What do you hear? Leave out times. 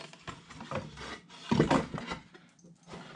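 Wooden wall panels being handled and fitted back into place, with scraping and knocks.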